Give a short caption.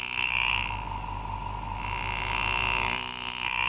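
Graver cutting bright-cut engraving into a silver-overlaid copper rivet held in an engraver's block.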